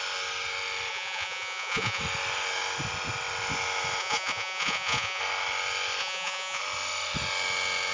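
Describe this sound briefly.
Small battery-powered high-pressure washer running, its electric pump motor giving a steady whine over the hiss of the water jet.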